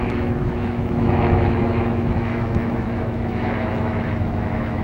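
A steady engine drone that holds a constant pitch throughout.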